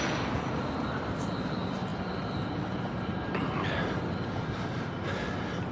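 Steady hum of road traffic, an even wash of noise with no single loud pass standing out.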